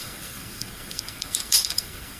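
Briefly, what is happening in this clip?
Sharp metallic clicks and snaps from velvet skirt hangers' spring-loaded metal clips and wire hooks being handled, one at a time with a few quick runs of two or three.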